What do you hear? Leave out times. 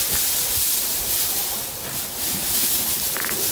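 Dry hay rustling and crackling as armfuls are pulled off a pile and shaken loose onto the ground, in uneven surges.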